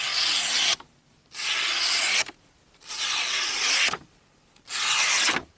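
Four slow cutting strokes of a small folding knife's 9Cr13 steel blade, each a rasping hiss about a second long with short gaps between, testing the factory edge, which proves razor sharp.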